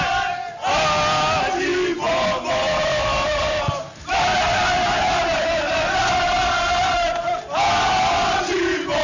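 A group of footballers chanting and shouting loudly in unison in a championship celebration chant. The chant comes in phrases of three to four seconds, each followed by a brief break.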